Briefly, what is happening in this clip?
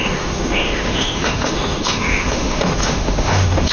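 Close-miked eating sounds: chewing and lip smacking, with irregular small clicks.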